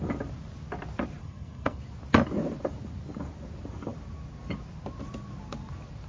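Irregular light clicks and knocks of utensils and cookware being handled, the sharpest knock about two seconds in.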